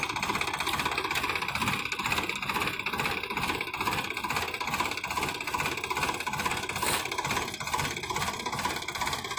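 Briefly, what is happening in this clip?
Sonalika DI 35 RX tractor's diesel engine running hard under load, with the trolley full of sand and the rear wheels dug into loose sand as it tries to pull free.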